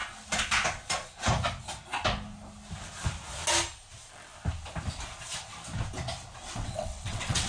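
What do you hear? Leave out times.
Intermittent knocks, clicks and thuds of train seat cushions being taken off their metal seat frames and handled, with indistinct men's voices in the latter half.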